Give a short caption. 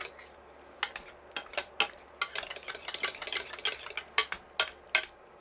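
A wire potato masher stirring and beating mashed potatoes in a stainless steel saucepan, its metal wire clinking and knocking against the pan in a quick, irregular run of strikes.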